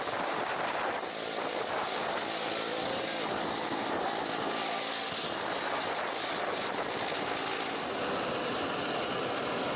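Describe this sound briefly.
Single-engine turboprop jump plane's engine and propeller running, heard from inside the cabin.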